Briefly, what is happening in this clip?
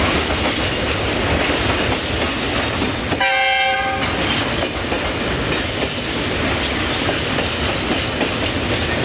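Freight train of tank wagons rolling past behind a 060-DA diesel-electric locomotive, its wheels clattering steadily over the rail joints.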